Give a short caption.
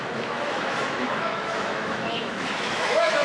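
Steady background noise of an ice hockey rink.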